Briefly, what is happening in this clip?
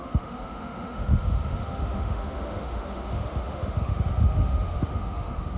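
Electric machinery whirring with a steady hum.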